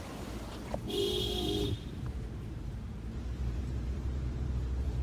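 A car horn gives one short toot, under a second long, about a second in. After it comes the low, steady rumble of engine and road noise heard from inside a moving car's cabin.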